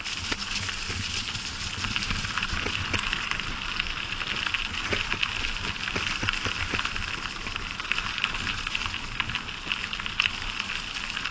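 Bicycle tyres rolling over a path thick with dry fallen leaves: a steady crackling rustle full of small snaps.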